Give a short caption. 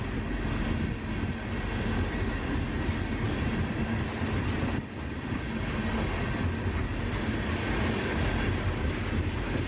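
Freight train of loaded tank cars rolling steadily past: a continuous rumble of steel wheels on the rails, with repeated clacks as the wheels cross rail joints.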